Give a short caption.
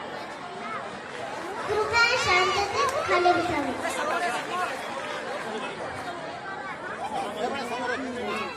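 Chatter of a gathered crowd: many voices talking over one another, with no single speaker standing out.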